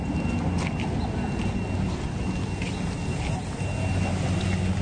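Van engine idling close by, a steady low hum that gets a little louder in the second half, with a few light clicks over it.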